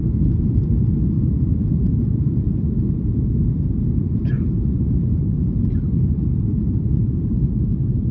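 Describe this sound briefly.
Cabin noise of a Boeing 737-800 during takeoff: a steady low rumble from its CFM56-7B engines and the airframe.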